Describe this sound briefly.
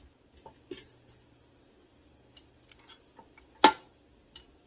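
Metal kitchen utensils clinking and clattering against dishes in a series of short, scattered knocks.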